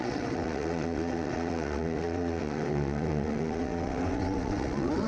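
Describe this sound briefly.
Mercedes Formula One car's V6 turbo-hybrid engine heard from the onboard camera as the car drives slowly out of the garage and down the pit lane.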